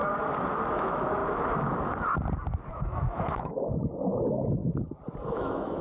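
Indoor pool water: fountains splashing steadily, then someone jumps in with splashes about two and a half seconds in. The sound then turns muffled and bubbly for over a second as the camera goes under, and clears again as it surfaces near the end.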